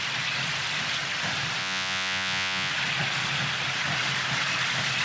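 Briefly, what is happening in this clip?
Steam locomotive running.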